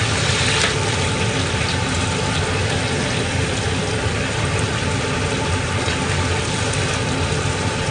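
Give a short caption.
Tomato meat sauce simmering in a frying pan while a metal ladle stirs it, with a few light clicks of the ladle on the pan over a steady hum.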